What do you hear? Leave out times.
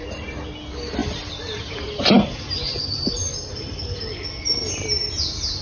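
Garden birdsong.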